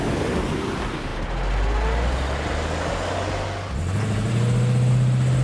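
Engine sound of toy heavy machinery: a steady, low diesel-like drone whose pitch steps up about three and a half seconds in, over a noisy rumble.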